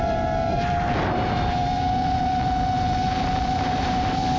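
The brushless motors and propellers of a 5-inch FPV quadcopter whining at a steady pitch, heard through the GoPro mounted on the drone, over a rough rush of noise. The pitch steps up slightly about a second in, then holds.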